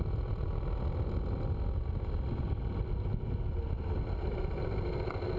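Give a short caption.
Yamaha motorcycle engine running while riding, heard from a bike-mounted camera, its pitch drifting gently up and down as the rider works through the bends, over a steady low rumble of wind and road noise.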